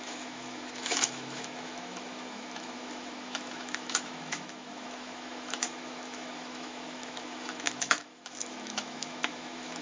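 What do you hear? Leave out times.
Small clicks and taps of plastic and metal parts as a pager's LCD display and circuit board are pried apart by hand, a handful of sharp clicks scattered over a steady low hum.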